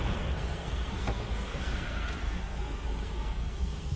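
Steady low rumble of a DAF truck's diesel engine idling, heard from inside the cab with the window open. There are a few light clicks about a second in and a sharper click near the end.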